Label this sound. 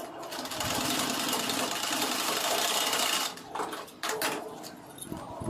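sewing machine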